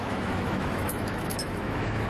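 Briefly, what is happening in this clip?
Rustling and rubbing of ribbed shirt fabric against a phone's microphone, over a steady low rumble of vehicle traffic, with a few faint clicks.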